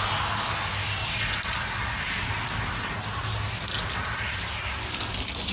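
Water from a garden-hose spray nozzle hissing steadily and splashing onto a large dog's wet coat during a bath. A low steady hum underneath stops about four seconds in.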